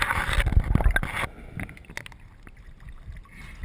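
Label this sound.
water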